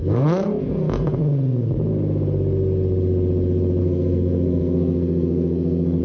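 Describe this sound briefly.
Infiniti G35 sedan's VQ35HR V6 idling through test pipes in place of its catalytic converters, heard at the exhaust tip.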